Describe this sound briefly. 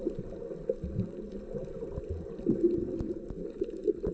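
Muffled underwater sound of water movement and gurgling, heard through a camera housing, with scattered sharp clicks.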